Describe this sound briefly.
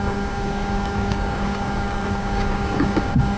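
Steady electrical hum made of several constant tones over a hiss.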